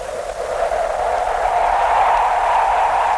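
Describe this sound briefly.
Wind and surf from a rough, whitecapped sea.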